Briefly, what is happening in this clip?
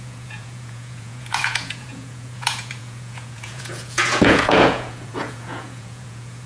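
Light clicks as a glue gun squeezes a blob of melted sealing wax onto a ceramic plate.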